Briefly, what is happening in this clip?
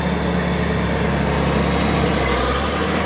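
Caterpillar C18 six-cylinder diesel engine of a Challenger MT965C 4WD tractor running, with a steady high whine over the engine note.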